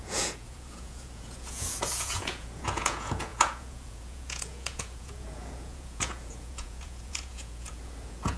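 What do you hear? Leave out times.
Plastic Lego bricks being handled and pressed together: irregular sharp clicks and snaps, a few loud and most soft.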